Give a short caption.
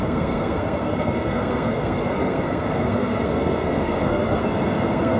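Container freight wagons rolling past on the track, a steady rumble with several steady high tones over it.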